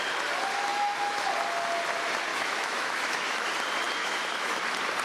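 Crowd applauding steadily, with a few cheers rising over the clapping.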